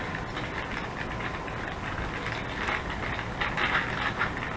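Plastic MRE hot beverage bag crinkling and rustling in the hands as the air is pressed out and its zip seal is closed, with scattered faint crackles.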